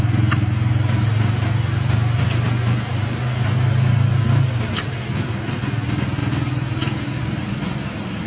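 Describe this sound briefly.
A motor vehicle's engine running nearby.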